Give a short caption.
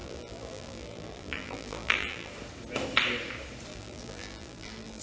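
Billiard balls clicking on a carom table: one sharp click just as it starts.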